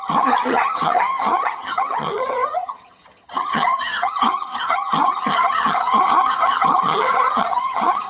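Plains zebras calling: a fast, continuous run of short yelping barks, each rising and falling in pitch, with a brief pause about three seconds in.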